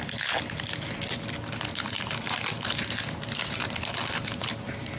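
Trading card booster pack wrapper crinkling as it is torn open and handled, in short, irregular rustles.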